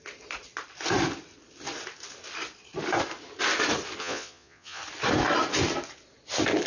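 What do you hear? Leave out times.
Irregular footsteps crunching and rustling over debris and undergrowth.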